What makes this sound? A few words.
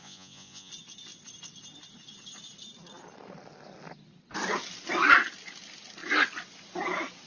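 dog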